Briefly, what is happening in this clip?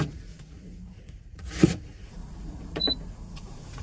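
Kitchen knife knocking on a wooden cutting board as an onion is cut.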